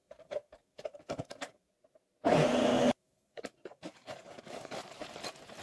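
A few light clicks, then a countertop blender runs in one short pulse of about half a second, puréeing onion, garlic and green herbs. After that comes a soft, continuous dry crackle and scrape as ground spices are poured onto dried herbs in a ceramic bowl with a metal spoon.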